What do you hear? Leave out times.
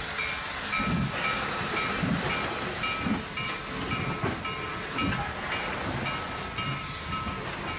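Steam locomotive sound for a model steam engine starting a train: a steady hiss of steam with a repeating chuff pattern.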